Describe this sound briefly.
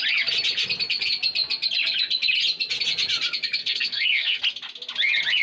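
Budgerigars chattering and chirping continuously: a dense stream of quick, rising and falling chirps and warbles.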